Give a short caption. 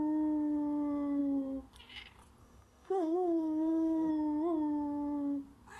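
A person howling in long held notes that sag slightly in pitch, with short, breathy calls from a Thai (Siamese-type) cat answering in the gaps between the howls.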